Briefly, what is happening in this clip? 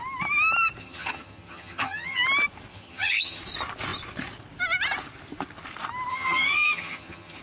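Infant macaque crying: a string of about five rising, whistle-like coos with short pauses between.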